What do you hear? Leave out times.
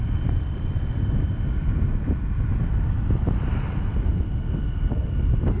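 Steady rumble of a moving vehicle on a paved road.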